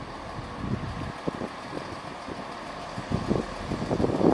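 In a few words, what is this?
train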